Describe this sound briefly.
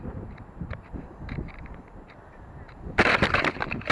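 Leaves and twigs rustling and scraping against a model rocket's onboard keychain camera as the rocket is jostled in a tree during recovery. A couple of soft knocks come first.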